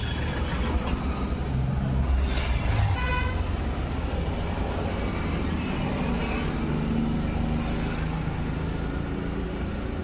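Steady low rumble of vehicle engines, with a short horn toot right at the start and another about three seconds in.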